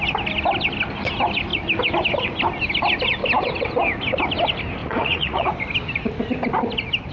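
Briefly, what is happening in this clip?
Young Aseel chicks peeping continuously in short high chirps.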